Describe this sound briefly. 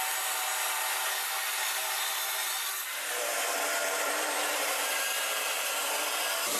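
Table saw cutting wood.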